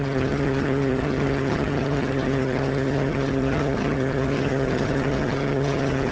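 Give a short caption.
Motorcycle engine running at a steady cruise, heard with rushing wind.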